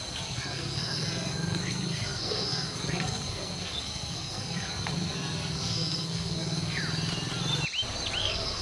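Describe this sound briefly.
Birds chirping in short, high calls scattered through a fruiting fig tree, over a steady high insect-like drone and a low hum.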